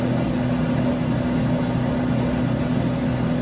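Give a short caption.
First sanding head of a Timesaver 2221 wide belt sander running on its own.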